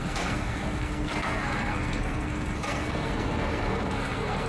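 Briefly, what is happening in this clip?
Gantry boat hoist lifting a rigid inflatable rescue boat out of the water: a steady low mechanical rumble with a faint hum, broken by five sharp knocks.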